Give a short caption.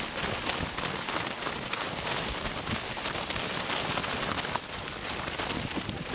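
Dense crunching and rustling of a group of runners running through snow, heard from a camera carried by one of them, with wind and handling noise on the microphone.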